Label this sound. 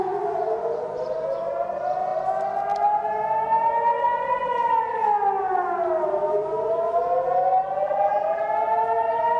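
air raid siren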